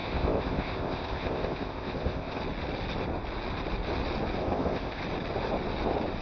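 Loud, steady wind rushing over an action camera's microphone on a bicycle riding at about 22 mph.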